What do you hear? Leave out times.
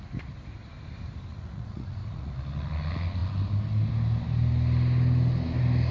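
A light plane's engine and propeller at takeoff power, heard from across the airfield.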